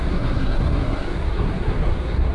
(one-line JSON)
{"title": "Zhongyang Rd., Ji'an Township - walking on the Road", "date": "2014-02-24 10:48:00", "description": "walking on the Road, Environmental sounds, Traffic Sound\nBinaural recordings\nZoom H4n+ Soundman OKM II", "latitude": "23.99", "longitude": "121.59", "timezone": "Asia/Taipei"}